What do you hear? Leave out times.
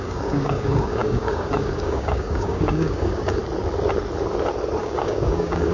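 Kingsong S18 electric unicycle riding along: a steady motor hum with wind rumble on the microphone and scattered light ticks.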